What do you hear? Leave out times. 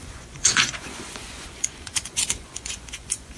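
Scattered light clicks and scrapes of a small precision screwdriver and hands handling the metal tripod foot of a Nikon 70-200mm f/2.8 lens as its screws are undone.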